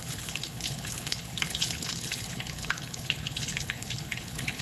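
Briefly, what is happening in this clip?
Vietnamese spring rolls (ram) frying in hot oil in a pan: a steady sizzle with frequent sharp pops and crackles.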